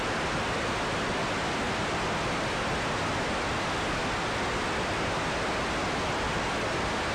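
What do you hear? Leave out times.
Loud television static: the hiss of an untuned analog TV showing snow.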